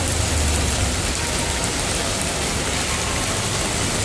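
Sliced meat and onions sizzling steadily in oil on a hot griddle pan over a portable gas stove, a continuous even hiss.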